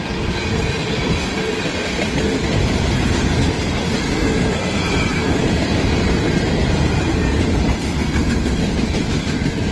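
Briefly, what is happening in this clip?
Freight train rolling past at a grade crossing.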